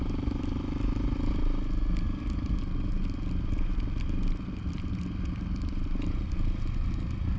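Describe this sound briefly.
Motorcycle engine running steadily while riding a dirt road, heard from the bike itself, with a dense crackle of wind and road noise.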